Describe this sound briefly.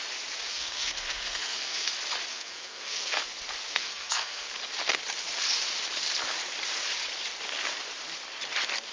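Leaves of field plants rustling and brushing close against the microphone as the camera is pushed through them: an uneven scraping hiss with sharper swishes now and then.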